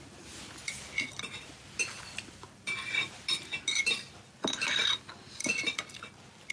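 Cutlery clinking and tapping against a dish while eating: a scatter of short clinks, some with a brief high ring.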